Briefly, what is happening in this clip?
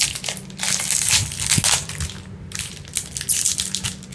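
Paper packing crinkling and rustling as it is handled and unwrapped, in irregular bursts with brief lulls.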